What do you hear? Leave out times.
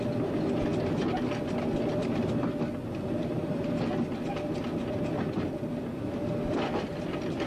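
Train running steadily along the track, heard from the front of the train: a continuous rumble with a constant steady tone and occasional clicks of wheels over rail joints.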